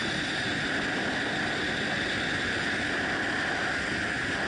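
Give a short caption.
Steady, loud rush of freefall wind blasting over a body-mounted camera's microphone.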